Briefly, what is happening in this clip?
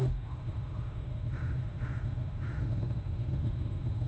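Steady low rumble on an outdoor webcam microphone.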